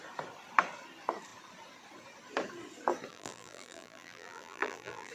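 Footsteps on forest leaf litter: irregular sharp crackles and snaps of dry leaves and twigs underfoot, the loudest about a second in, over a faint steady hiss.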